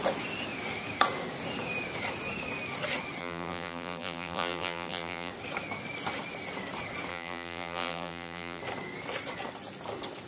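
Metal spatula scraping and knocking against a metal kadai in uneven clicks and scrapes while stirring a thick onion-and-spice masala paste.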